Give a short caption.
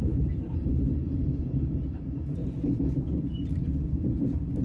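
Railway carriage running along the track, heard from inside: a steady low rumble with scattered faint clicks from the wheels and rails.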